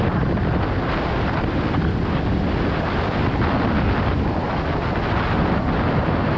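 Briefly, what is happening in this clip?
Yamaha XT250's single-cylinder four-stroke engine running steadily while riding, mixed with wind noise on the microphone.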